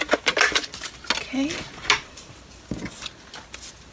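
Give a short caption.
Sliding-blade paper trimmer cutting patterned paper, a short sharp rasp of the blade running along its rail, with paper rustling and handling in between.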